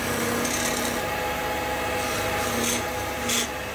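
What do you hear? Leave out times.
Belt-driven wood lathe running with a steady hum while a hand-held turning tool scrapes and cuts a spinning wooden spindle.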